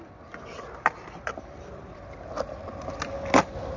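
Skateboard wheels rolling on smooth concrete, with a few light clicks and one sharp, loud clack of the board a little past three and a half seconds in.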